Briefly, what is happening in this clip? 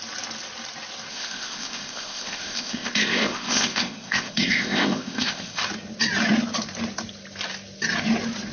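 Cassava chips deep-frying in hot oil in a wok: a steady sizzle.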